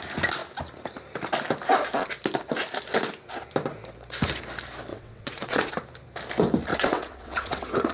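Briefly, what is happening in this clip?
Cardboard shipping box being cut open with scissors: packing tape tearing and cardboard and packing crinkling in irregular rustles and clicks.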